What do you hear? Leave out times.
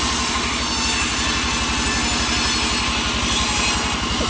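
Band sawmill running with a steady low drone, its blade hissing as it rips albasia (sengon) boards. The hiss swells and eases in stretches as boards are fed through.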